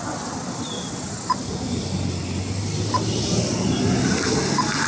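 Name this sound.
crossing signal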